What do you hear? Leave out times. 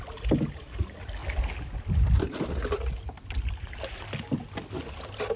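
Scattered knocks and bumps on a wooden canoe's hull and planks over a low rumble of wind on the microphone.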